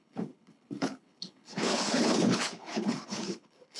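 A few light knocks, then about two seconds of loud scraping and rustling of cardboard as the shipping box's flaps are pulled open, dying away near the end.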